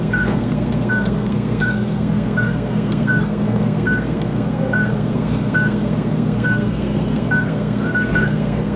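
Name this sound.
patient monitor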